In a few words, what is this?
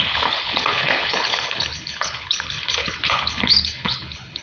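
chick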